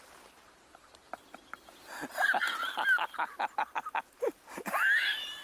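A man laughing hard: a fast run of short "ha" bursts, about five a second, starting about one and a half seconds in, then a high-pitched wheezing breath near the end.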